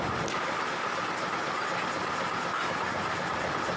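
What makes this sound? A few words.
steam traction engine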